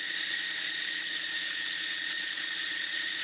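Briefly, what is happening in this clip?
Food processor motor running with a steady whine, blending garlic as oil is drizzled in to emulsify it into toum garlic sauce.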